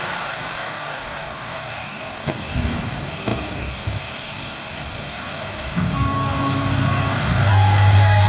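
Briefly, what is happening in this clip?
Three-spindle 1325 CNC router carving a door-panel pattern into a wood board: the spindles run with a steady whine while the axis drives add tones that start, stop and shift in pitch as the gantry moves.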